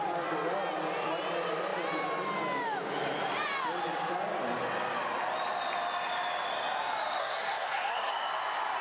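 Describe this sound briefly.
Crowd of swimmers' team-mates and spectators cheering and shouting on racing swimmers, many voices yelling over one another, loud and steady throughout.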